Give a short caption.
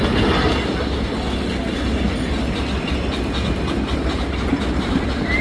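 Miniature train rolling along its track, heard from on board: a steady rumble and clatter of the wheels.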